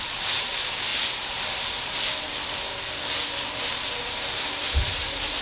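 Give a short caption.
Soap suds on a wet floor fizzing as the foam breaks down, a steady hiss.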